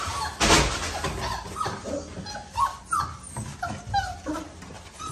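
A litter of five-week-old Boerboel puppies at play, giving many short high-pitched cries, with a brief scuffling noise about a second in.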